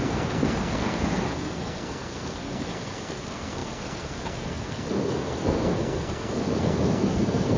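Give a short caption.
Rain falling steadily, with two long rolls of thunder.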